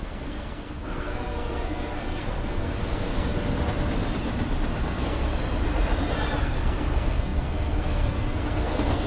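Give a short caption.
Double-stack intermodal freight train rolling past at speed: a steady rumble and clatter of the well cars' wheels on the rails.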